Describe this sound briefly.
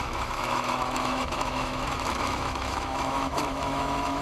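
A BMW M3 GTR race car's engine at full throttle, heard from inside the cockpit.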